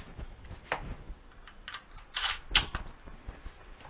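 Sharp metallic clicks and clacks of a Bersa Thunder 380 CC pistol being handled, the loudest a pair of clacks about halfway through. Near the end, the magazine is pushed up into the grip with a click.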